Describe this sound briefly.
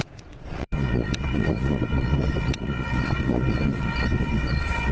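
Wind rumbling on the microphone.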